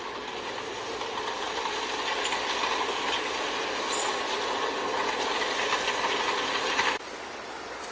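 Steady mechanical noise that cuts off abruptly near the end.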